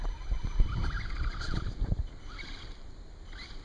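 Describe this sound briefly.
Electric RC crawler truck ploughing through creek water.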